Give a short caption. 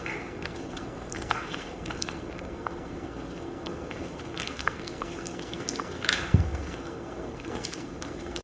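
Crisp crunching and chewing of strawberry wafer cookies by a dog and a baby, close to the microphone.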